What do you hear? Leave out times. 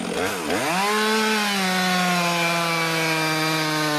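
Stihl two-stroke chainsaw at full throttle cutting through thick hardwood logs. The engine pitch repeatedly sags as the chain bites under load and picks up again.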